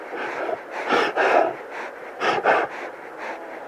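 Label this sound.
lion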